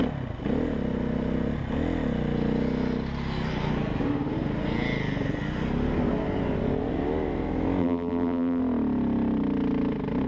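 KTM enduro dirt bike engine running under throttle as it pulls away and rides over rough grass, its pitch rising and falling with the revs.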